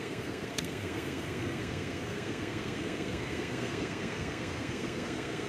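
Small ocean waves breaking and washing up a sandy beach: a steady, low rushing surf. One short sharp click about half a second in.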